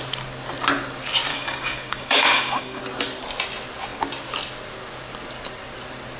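Small metal clicks and clinks as two M6 bolts are handled and started by hand to fix a hydraulic slave cylinder to a transmission adapter plate, with one sharp, louder metal clack a little over two seconds in.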